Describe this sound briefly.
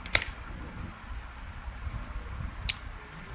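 Handling noise from a paper mailing envelope on a wooden parquet floor: scattered sharp clicks and taps with paper rustling over a low rumble.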